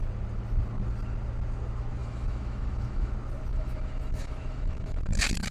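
A bus's engine and road noise heard from inside the cab while driving: a steady low hum under a haze of tyre noise, with a short burst of hiss about five seconds in.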